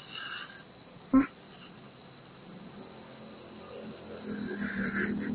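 Steady high-pitched chirring of crickets in the background, with the faint scratch of a felt-tip marker drawing on paper. One brief short sound about a second in.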